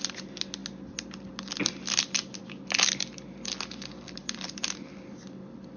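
A small toy packet's wrapper being torn and crinkled by hand: irregular crackles and rustles, densest about two to three seconds in.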